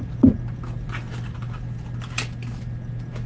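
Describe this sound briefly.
A small cardboard box of trading cards being handled and opened by hand.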